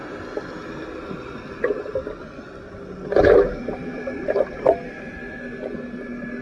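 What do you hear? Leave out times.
Underwater sound picked up through a camera's waterproof housing: a steady hum with faint held tones, broken by a few sharp knocks and clicks.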